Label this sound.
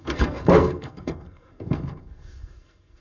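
clunks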